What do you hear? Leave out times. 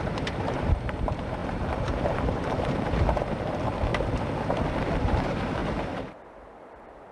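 Off-road vehicle driving over a stony riverbed track: tyres crunching on gravel with scattered stone clicks, under heavy wind rumble on the microphone.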